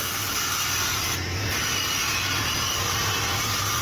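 Table saw running and cutting a wooden panel as it is fed across the blade: a steady motor hum under the hiss of the blade in the wood.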